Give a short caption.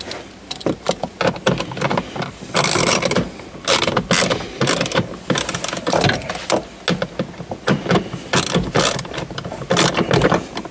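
Runs of rapid mechanical clicking from a socket ratchet driving in the blower motor resistor's 8mm bolts, along with clicks and knocks of plastic wiring connectors being handled. The clicking is packed densest in two long stretches, with a short lull between them.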